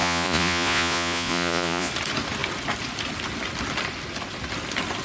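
A mass of adult brown crickets scrabbling and crawling inside their mail-order box: a dense, rain-like patter of tiny scratches and clicks, getting slightly fainter toward the end.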